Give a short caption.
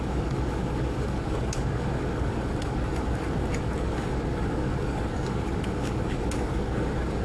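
Hobby knife blade scraping mold lines off a metal miniature.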